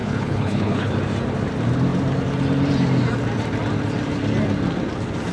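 Audi R8 V10 Plus and Audi RS6 Avant engines idling at the start line, a steady low hum that steps up in pitch about one and a half seconds in and settles back down about a second and a half later.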